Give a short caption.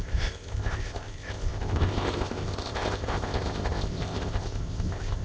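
Bicycle ridden over a bumpy dirt and grass trail: a steady low rumble of wind on the action camera's microphone, with tyre noise and many small knocks and rattles from the bike over bumps.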